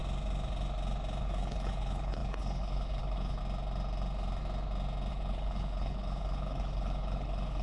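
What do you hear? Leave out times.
LAZ A183D1 city bus's diesel engine idling steadily, with a constant low hum and a few fixed mid-range tones and no revving.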